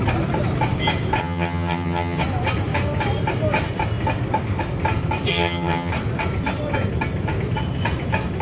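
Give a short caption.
An engine running steadily with a rapid, even ticking beat, over a continuous hiss of street noise.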